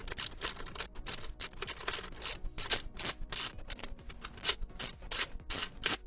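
A 1/4-inch drive ratchet on an extension and 10 mm deep socket, clicking rapidly as it is worked back and forth to back out a 10 mm bolt.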